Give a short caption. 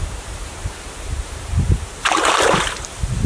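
A hooked fish splashing at the lake surface as it is played in on a fishing rod: three sharp splashes.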